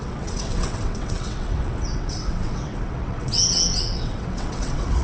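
A caged European goldfinch gives a quick burst of four or five high chirps about three and a half seconds in.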